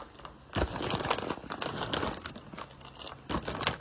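Plastic bag of raisins crinkling as it is handled, in quick irregular crackles that grow louder about a second in.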